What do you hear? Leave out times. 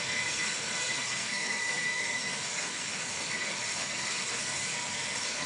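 Vertical band saw in a sawmill running and ripping a log fed through its blade.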